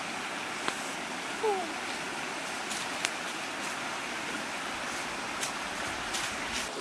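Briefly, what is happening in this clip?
Shallow rocky stream running steadily, a constant rushing water sound, with a few sharp clicks over it.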